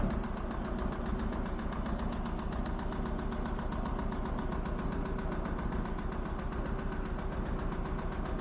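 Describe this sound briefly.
Small Lamborghini R230 tractor's diesel engine running steadily as the tractor moves off at low speed.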